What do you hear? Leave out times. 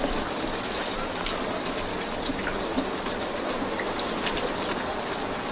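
Rain falling steadily, an even hiss with scattered drops ticking.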